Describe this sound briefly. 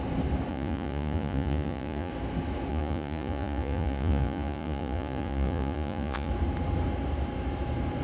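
Vitória a Minas passenger train running along the track: a steady low rumble with a constant whine, and a few louder knocks along the way.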